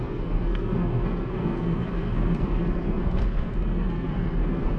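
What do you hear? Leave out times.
Bicycle rolling fast on asphalt: a steady rushing noise with a low hum from the tyres on the road surface.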